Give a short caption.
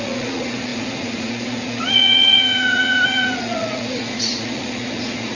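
A cat's long, drawn-out yowls at a dog, each sliding down in pitch as it ends.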